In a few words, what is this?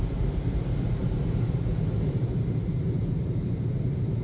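car wash dryer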